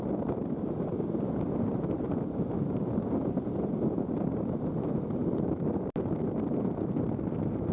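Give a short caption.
Strong wind buffeting the microphone in a steady low rush.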